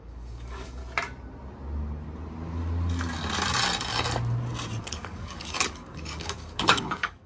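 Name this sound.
broom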